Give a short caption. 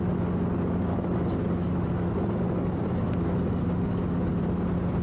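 Light piston-engine helicopter in forward flight, heard from inside the cockpit: a steady engine and rotor drone at an even pitch and level.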